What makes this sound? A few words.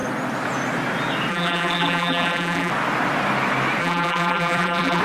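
birdsong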